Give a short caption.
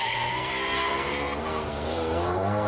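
Tuned Noble sports car of about 600 bhp driven hard through a turn.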